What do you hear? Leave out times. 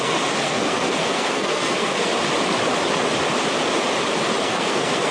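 Fast mountain stream rushing over rocks and through shallow rapids: a steady, even rush of water.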